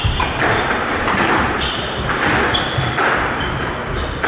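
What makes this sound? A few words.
squash ball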